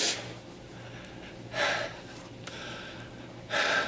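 A person's sobbing, gasping breaths: three sharp, noisy breaths about two seconds apart.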